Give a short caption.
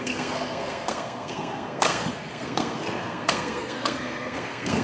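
A badminton shuttle-feeding machine firing shuttlecocks and a racket striking them back.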